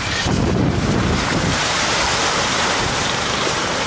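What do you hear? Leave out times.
Wind buffeting the microphone: a steady rushing noise.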